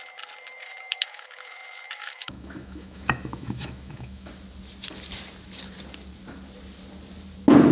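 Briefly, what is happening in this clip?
Light metal clinks and taps of three-jaw lathe chuck parts and steel socket-head bolts being handled.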